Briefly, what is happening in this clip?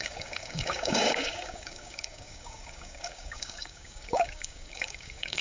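Underwater sound picked up by a camera in its waterproof housing: a steady muffled water hiss, broken by scattered sharp clicks and knocks.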